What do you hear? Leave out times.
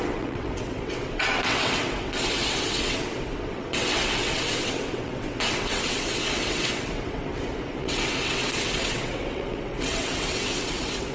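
Electric arc welding on a steel railing post.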